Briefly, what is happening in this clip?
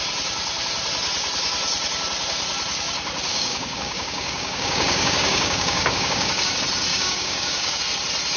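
Homemade band sawmill running steadily, its blade sawing lengthwise through a teak log.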